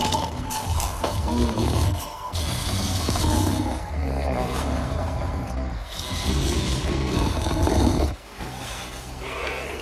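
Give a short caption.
Men snoring in deep sleep.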